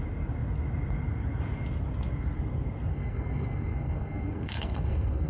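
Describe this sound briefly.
Low, uneven rumble of wind buffeting a handheld microphone outdoors.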